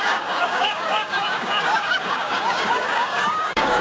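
Studio audience laughing, many voices together, with a brief break near the end.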